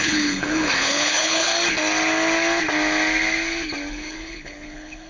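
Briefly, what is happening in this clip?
Red Toyota Supra doing a burnout: the engine is held at high revs.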